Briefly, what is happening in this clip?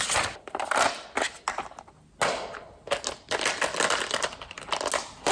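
Desk-top handling of a quilted laptop sleeve and loose printed sheets: repeated rustling and paper shuffling.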